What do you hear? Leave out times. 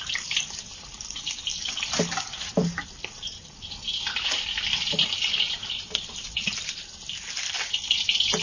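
Meat shanks frying in oil in a kazan: a steady sizzle with fine crackling. A few soft knocks of a knife and onion on a wooden cutting board come through now and then.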